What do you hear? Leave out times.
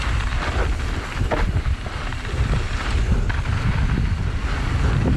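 Wind buffeting the microphone of a downhill mountain bike riding fast down a dirt jump trail, with scattered short knocks and rattles.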